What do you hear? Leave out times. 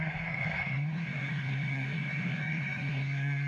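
Off-road buggy's engine running hard along a dirt road, heard from the driver's seat, its pitch rising and falling again and again as the driver accelerates and eases off. A steady high whine sits over the engine.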